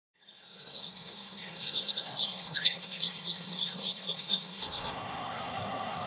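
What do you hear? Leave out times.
Woodland ambience.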